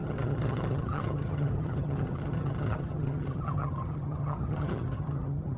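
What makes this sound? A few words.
wind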